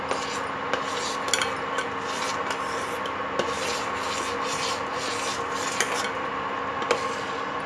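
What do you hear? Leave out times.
Steel spoon stirring milk in a stainless steel pot, with short irregular scrapes and clinks against the pot, over a steady electric hum.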